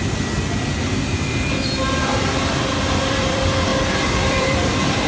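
CNC router's spindle running with its dust extraction as the head travels over the machine bed: a steady machine noise, with a steady whine joining about one and a half seconds in.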